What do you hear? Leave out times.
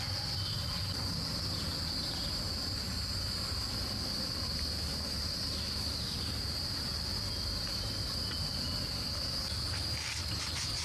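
A steady high-pitched insect drone.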